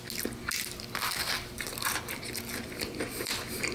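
A person chewing a mouthful of cheese-jalapeño cornbread waffle, a run of short, sharp clicks at irregular intervals.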